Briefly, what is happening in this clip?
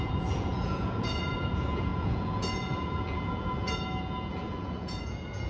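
MBTA Green Line light rail train running through an underground station.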